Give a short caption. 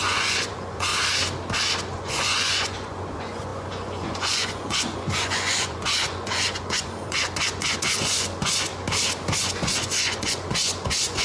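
Paintbrush rubbing thick fluffy paint (shaving cream, glue and paint) across paper, a soft scratchy swish with each stroke. A few slow strokes come first.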